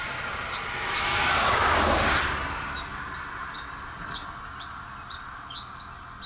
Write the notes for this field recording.
In the bus station, Traffic Sound